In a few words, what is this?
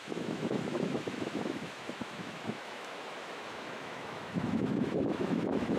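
wind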